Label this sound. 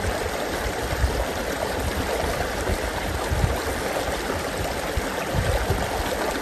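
stream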